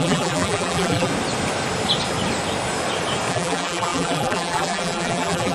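Steady low rumble and hiss of a large container ship passing close by, with a few faint high chirps about two to three seconds in.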